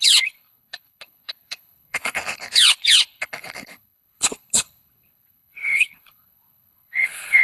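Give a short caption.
Indian ringneck parakeet calling.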